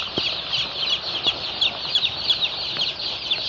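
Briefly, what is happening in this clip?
A large flock of Black Australorp and Rhode Island Red crossbred chicks peeping all at once: a continuous dense chorus of high-pitched cheeps.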